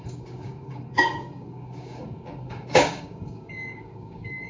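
Microwave oven door opened with a sharp clack, then shut with a louder bang about two seconds later, followed near the end by a few short keypad beeps over a low steady hum.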